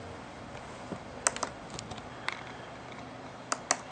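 A handful of quiet, irregular clicks from a laptop's keys and buttons being pressed, two close together near the end.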